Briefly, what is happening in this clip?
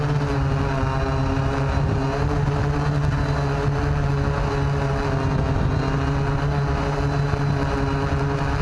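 Quadcopter drone's electric motors and propellers whirring up close, a loud steady buzz.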